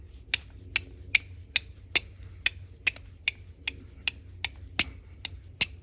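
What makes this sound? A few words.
flint and steel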